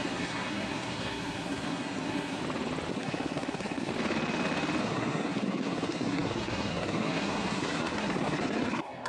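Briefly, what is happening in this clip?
Israeli Air Force UH-60 Black Hawk helicopter running close by, a loud steady rush of rotor and turbine with a rapid rotor beat.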